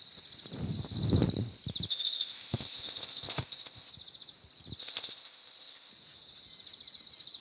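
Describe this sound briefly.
Forest insects chirping in a high, steady chorus.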